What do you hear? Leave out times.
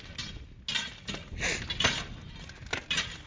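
Mechanical rail lifting jack being worked by its long lever, with clinking metal and crunching ballast stones in a jumble of short, irregular strikes.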